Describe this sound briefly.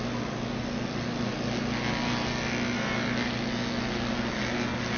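Electric pet clippers running with a steady hum while shaving matted fur off a cat.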